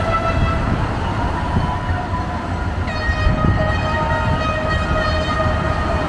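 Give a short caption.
Wind and surf washing onto the beach, with pitched horn blasts sounding over it.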